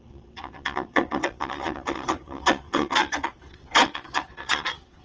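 Phillips screwdriver backing screws out of a sheet-metal access panel: an irregular run of quick metallic scraping clicks.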